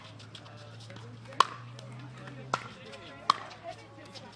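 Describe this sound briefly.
Pickleball paddles hitting the hard plastic ball and the ball bouncing on the court across several courts.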